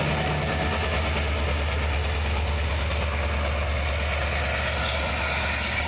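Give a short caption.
Freight train passing close by, hauled by two diesel-electric locomotives, DE22063 and DE24279.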